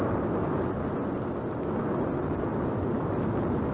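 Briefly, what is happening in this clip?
Steady rushing rumble of an erupting Hawaiian lava fountain and lava flow.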